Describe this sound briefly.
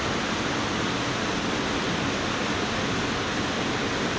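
Steady rush of river water spilling over a low weir.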